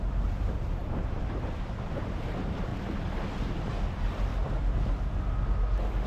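A small tour boat under way on the sea: a steady low rumble with water washing around the hull and wind buffeting the microphone.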